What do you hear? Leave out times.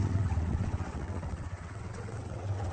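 Motorcycle engine running while riding, heard from on the bike.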